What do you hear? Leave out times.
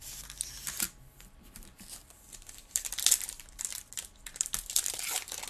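Foil trading-card pack wrapper being torn open and crinkled as the cards are pulled out: a short burst of tearing and rustling.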